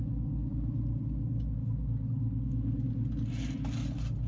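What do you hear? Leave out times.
Sport-fishing boat's engine running with a steady low drone.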